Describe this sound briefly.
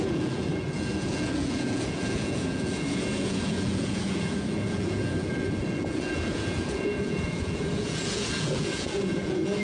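Loaded grain hopper wagons rolling past with a steady rumble of wheels on rail.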